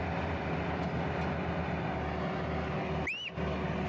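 Two Massey Ferguson 385 tractors' four-cylinder diesel engines running hard under full load, hitched in tandem to a loaded sugarcane trolley that is stuck in soft sandy ground. About three seconds in, a brief high chirp rises and falls over the engine noise.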